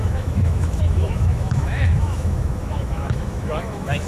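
A volleyball being struck by players' hands and forearms during a beach volleyball rally: a few sharp smacks, about a second and a half apart.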